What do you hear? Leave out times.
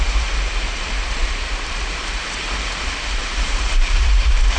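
Creek whitewater rushing and splashing over a bare rock slide, heard close up from a camera carried down the chute, with heavy low buffeting on the microphone.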